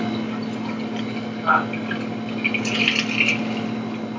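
Wet eating and drinking sounds at a table: mouth sounds of chewing, and a drink being taken from an insulated stainless steel bottle, over a steady low hum.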